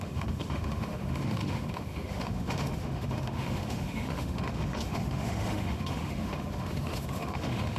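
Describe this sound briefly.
Muffled low rumble with clothing rubbing and scraping against the phone's microphone, scattered clicks throughout, and faint voices a few times.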